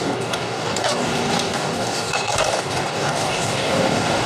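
Serving utensils clinking against bowls: one clink about a second in, then a sharper clink and a quick rattle of clinks a little after two seconds. A steady rumble of traffic runs underneath.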